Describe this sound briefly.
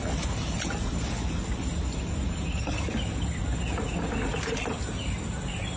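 Rural outdoor ambience: a steady high insect trill, scattered faint bird chirps and a low background rumble, with a few brief soft clicks.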